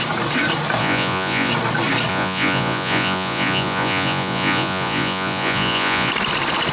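Slitting saw turning slowly in back gear on a Holbrook C8 lathe, cutting a slot into a steel clamp block: a steady cutting noise with a faint pulse about two to three times a second. Near the end a fine rapid chatter joins in, the chatter and squeal the cut made at the start at the lowest speed.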